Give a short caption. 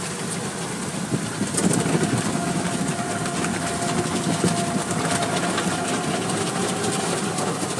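Automatic car wash heard from inside the car: cloth brushes scrubbing over the windshield and body amid water spray, with the wash machinery running steadily.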